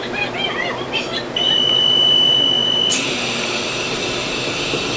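Train door-closing warning on a Taiwan Railways commuter train: a steady high beep for about a second and a half, then a click and a harsher buzzing tone that sounds as the doors begin to close.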